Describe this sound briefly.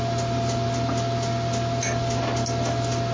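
A few small clicks from chopsticks setting chestnuts into cake batter in a metal loaf tin.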